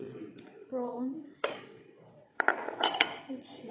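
Metal spoon clinking against ceramic bowls and plate during a meal: one sharp clink about one and a half seconds in, then a quick cluster of clinks with a brief ringing tone a little later.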